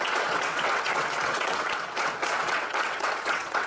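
Audience applauding, with some single claps standing out close by. It dies away near the end.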